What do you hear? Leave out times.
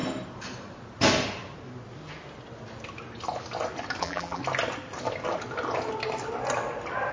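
Old power steering fluid spurting and splashing out of a disconnected hose into a drain container as the steering wheel is turned lock to lock with the engine off, pushing the fluid out of the steering rack. The splashes come irregularly.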